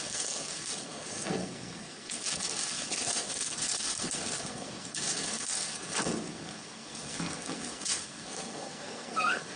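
A kitten scuffling and scrambling on a tiled floor and being handled: scattered soft scrapes and rustles, with a few sharp clicks. A short, faint kitten mew comes near the end.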